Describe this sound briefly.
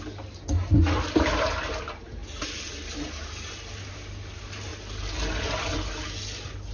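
Kitchen tap running while potatoes are washed under it.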